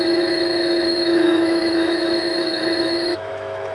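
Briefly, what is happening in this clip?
Metal lathe running with a cutting tool working a two-stroke cylinder liner, a steady whine that shifts abruptly a few times.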